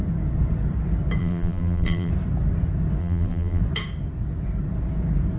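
Glass mixing bowl clinking sharply four times, each with a brief ring, as a hand kneading dough in it knocks against the glass, over a steady low hum.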